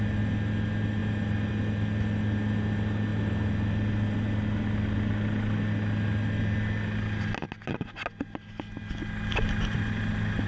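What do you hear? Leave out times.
Helicopter engine and rotor running with a steady low hum, heard from inside the cabin.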